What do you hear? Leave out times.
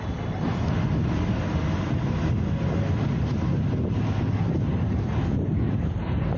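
Diesel bus engines running close by, a steady low rumble.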